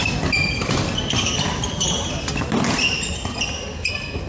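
Badminton rally: court shoes squeak over and over on the hall floor, with sharp racket strikes on the shuttlecock, the loudest about two and a half seconds in.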